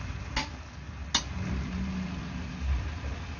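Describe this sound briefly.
Metal ladle scraping and knocking against a wok as chicken pieces are stirred in it, over a light sizzle.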